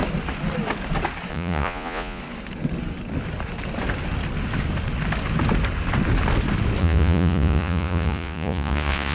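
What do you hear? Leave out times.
Wind buffeting an action camera's microphone on a fast mountain bike descent of a dirt singletrack, with tyre rumble and frequent rattles and knocks from the bike over roots, stones and dry leaves.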